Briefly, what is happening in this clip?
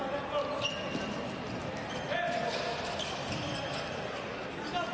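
Futsal play on an indoor court: the ball struck and dribbled by players' feet, with brief shoe squeaks on the court floor and voices calling in a reverberant sports hall.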